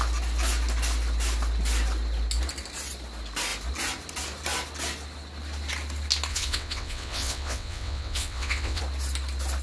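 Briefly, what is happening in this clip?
Aerosol spray-paint can hissing in short bursts against the sheet-metal truck cab, dabbing on patches of paint.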